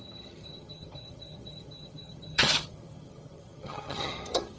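Self-timer beeping on a Pentax 67II medium-format film camera, quickening to a fast beep, then the shutter fires with one loud clack about two and a half seconds in.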